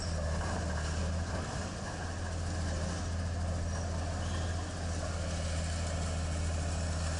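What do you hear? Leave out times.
Diesel engine of a tracked demolition excavator running steadily with a low, even hum.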